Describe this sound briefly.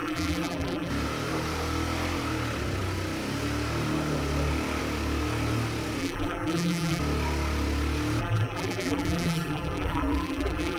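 A 200cc ATV engine running at high revs while the quad is drifted.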